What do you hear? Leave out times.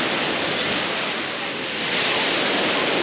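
Small Mediterranean waves breaking on a sand beach and washing up the shore.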